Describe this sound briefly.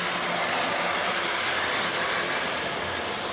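Model trains running on the layout's track.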